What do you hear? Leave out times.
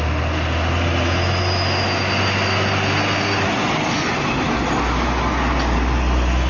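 Diesel engine of a loaded Hino 500 truck pulling a trailer, running hard as it drives off.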